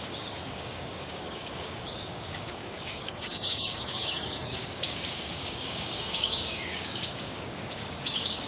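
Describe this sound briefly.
Small songbirds chirping and whistling.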